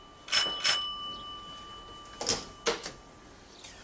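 Doorbell ringing twice in quick succession, a high metallic ring that lingers for about two seconds, followed by two short knocks near three seconds in.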